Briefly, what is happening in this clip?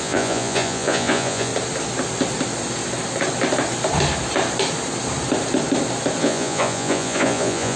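A spoon scraping and tapping against the inside wall of a mixing container, knocking loose flour stuck to the sides of the batter. Scattered clinks.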